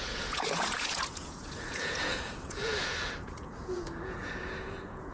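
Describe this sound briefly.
Water splashing as a giant carp, barely pinned on a bowfishing arrow, thrashes at the surface.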